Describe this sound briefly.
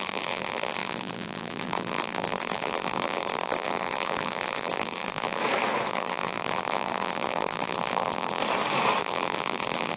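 Fingertips scratching and rubbing crumpled tissue paper: a soft, continuous crinkling of fine rustles and tiny crackles.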